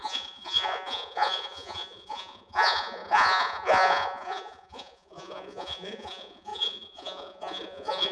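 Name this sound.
dog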